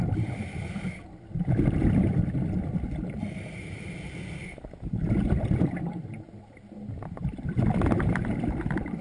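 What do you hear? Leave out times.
Scuba breathing underwater: exhaled bubbles from a regulator in rumbling bursts.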